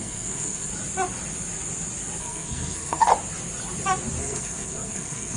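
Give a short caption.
A few short clucks from a fowl.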